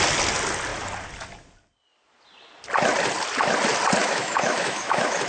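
A rush of water fades away, then after a second of silence oars splash in a steady rhythm, about two strokes a second, over flowing water.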